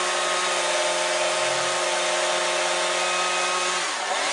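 Chainsaw running at full speed as it cuts a small log, easing off with a falling pitch about four seconds in and then speeding up again.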